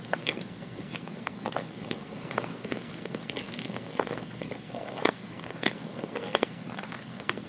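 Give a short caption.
Close-miked chewing and mouth sounds of eating chocolate roll cake: soft, wet smacks and irregular small clicks, with no talking.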